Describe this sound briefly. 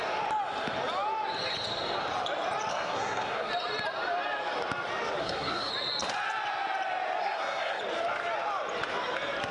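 Live court sound of a basketball game in a gym: a basketball bouncing on the hardwood floor with sharp knocks, under many voices talking and shouting around the court, echoing in the hall.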